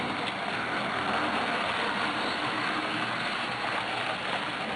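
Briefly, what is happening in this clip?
HO scale model train running on the layout.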